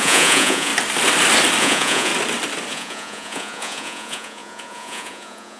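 Plastic ball-pit balls rustling and clacking against each other as a toddler moves through them, dense at first and fading over the next few seconds to a few scattered clicks.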